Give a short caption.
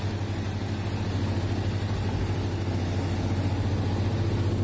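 Large hydraulic mining excavator's diesel engine running steadily, a deep continuous drone with a thin high whine wavering above it.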